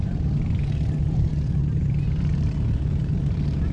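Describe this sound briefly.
Steady low engine drone, even in level throughout, with faint voices in the background.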